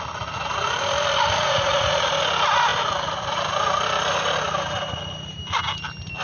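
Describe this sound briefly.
Electric gear motors of a homemade RC tractor whining as it pulls a loaded trolley, the pitch wavering up and down with the load.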